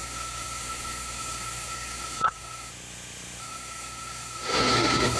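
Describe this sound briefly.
Steady hum and hiss of an old videotape transfer.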